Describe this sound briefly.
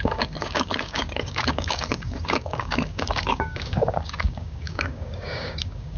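Close-miked chewing and eating of spicy seblak noodles and meatballs: dense, irregular wet mouth clicks and smacks.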